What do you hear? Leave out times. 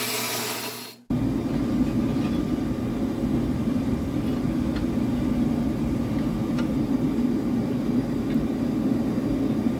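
Belt grinder running as a copper-clad steel knife blade is ground against its belt to cut the bevels, a steady dense grinding.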